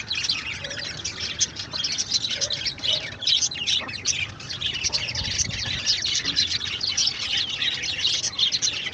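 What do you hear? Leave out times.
Many small birds chirping continuously, a dense high-pitched twittering with no pause.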